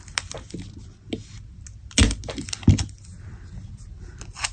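Hands handling a clear plastic sheet of sticky tape strips: light crinkling and tape peeling, with small ticks throughout and two sharp clicks about two and three seconds in.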